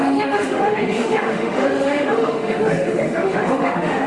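Crowd chatter: many people talking at once in an indistinct, steady hubbub of overlapping conversations.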